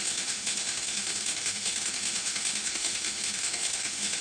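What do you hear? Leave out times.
Lego Technic mechanism driven by an electric motor: plastic gears and beams make a fast, dense rattling clatter over a steady low hum.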